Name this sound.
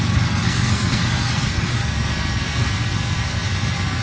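freight train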